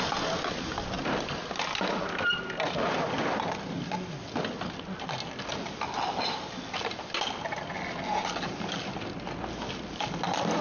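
Irregular sharp clacks and knocks from hardcourt bike polo play: mallets striking the ball, the court and each other, and bicycles jostling, with a louder stretch of clatter near the end.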